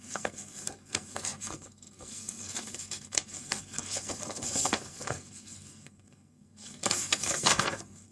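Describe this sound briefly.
Paper rustling and crinkling in irregular bursts as a folded leaflet and a printed instruction sheet are handled and unfolded.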